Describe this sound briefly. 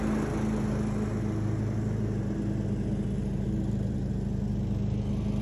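John Deere X320 lawn tractor running steadily while mowing.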